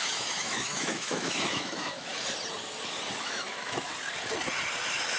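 Radio-controlled model race cars running around the track, their motors rising and falling in pitch as they accelerate and pass.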